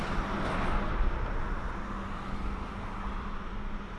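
Wind noise buffeting the microphone, rough and uneven, with a faint steady low hum underneath.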